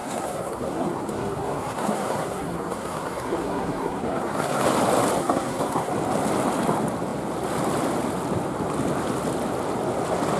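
Sea waves washing against a rocky shore, swelling and easing, with wind on the microphone.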